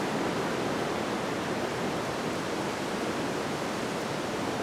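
Steady, even rushing background noise with no breaks or strokes, the outdoor ambience heard during a silent pause in speech.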